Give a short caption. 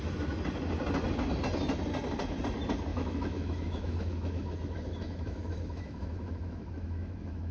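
Norfolk Southern diesel freight locomotives pass close by with a loud, deep engine drone.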